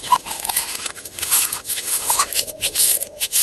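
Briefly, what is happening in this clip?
Slime being squeezed and stretched by hand, crackling and popping in quick runs of sharp clicks.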